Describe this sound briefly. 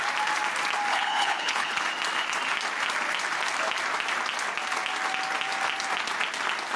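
Audience applauding.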